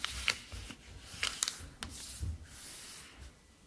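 A sheet of paper being folded in half by hand on a wooden table and its crease pressed flat: sharp paper crackles in the first couple of seconds, then a longer rubbing sound as fingers run along the fold.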